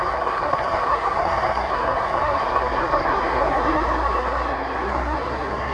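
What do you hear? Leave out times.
Metre-gauge electric railcar set of the Fribourg Railways running slowly through a station.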